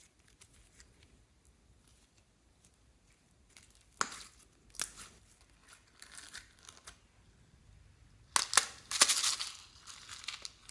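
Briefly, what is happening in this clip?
Hands squishing and stretching clear slime, making sharp wet pops and clicks.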